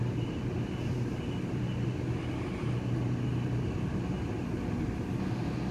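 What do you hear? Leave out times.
Double-deck electric suburban train standing at the platform, its equipment giving off a low hum that comes and goes.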